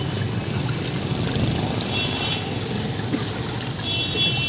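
A metal ladle stirring and sloshing thick mango milkshake with jelly chunks in a large steel pot, over steady street background noise. Two short high-pitched tones sound briefly, one about halfway through and one near the end.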